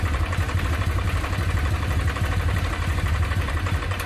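Kawasaki W650's air-cooled parallel-twin engine idling steadily through its stock exhaust.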